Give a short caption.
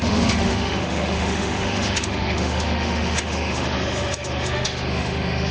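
Car engine running steadily close by as the tyre rolls slowly over tomatoes, with a few sharp snaps as they are squashed.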